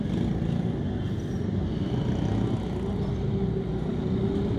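Steady road traffic noise, with a faint steady engine hum coming in about two seconds in.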